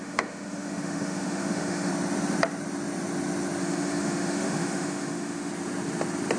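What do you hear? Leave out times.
Soft-faced hammer tapping baltic birch plywood dovetail drawer parts to seat their tight-fitting joints.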